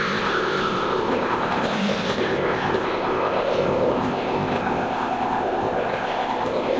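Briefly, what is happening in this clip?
Several four-cylinder Super Stock dirt-track race cars running laps together, their engines revving up and easing off over and over as they pass and go through the turns, several pitches overlapping at once.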